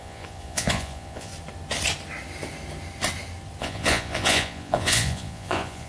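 Large fixed-blade bushcraft knife chopping into a wooden branch, the blade biting the wood in about eight sharp knocks that come quicker in the second half.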